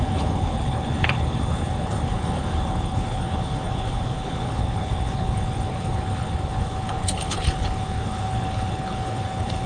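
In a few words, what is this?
machine hum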